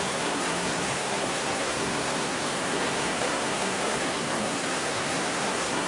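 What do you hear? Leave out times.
The Partnach river in spate after a rainstorm, its white water rushing and churning through the narrow rock gorge: a loud, steady rush of water with no let-up.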